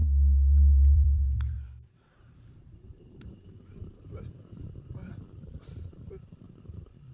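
A loud, steady, low droning hum that cuts off suddenly about two seconds in. It is followed by faint rustling and light clicks, typical of plush toys being handled close to the microphone.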